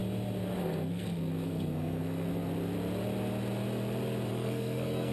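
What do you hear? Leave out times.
In-car sound of an IMCA Southern Sportmod race car's V8 running hard.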